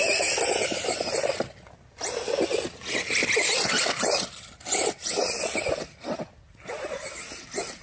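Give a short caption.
Brushless electric motor of a Traxxas Bandit RC car revving in several bursts of throttle.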